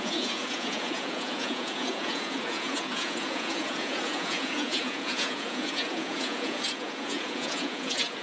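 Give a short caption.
Snack chip production line machinery running: conveyor belts and their drive motors make a steady, dense mechanical noise, with a few faint clicks.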